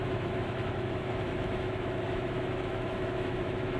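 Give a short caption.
Goggomobil's two-stroke twin-cylinder engine running at a steady cruising speed, heard from inside the small car's cabin, with a constant drone and road noise.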